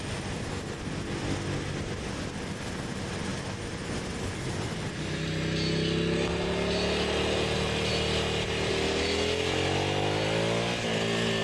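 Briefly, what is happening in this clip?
Ducati V-twin motorcycle engine and wind rush at freeway speed, heard from the rider's seat.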